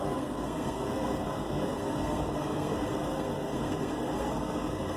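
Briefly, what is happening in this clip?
Diesel-electric freight locomotives idling on a stopped train: a steady, unchanging engine hum holding one low tone.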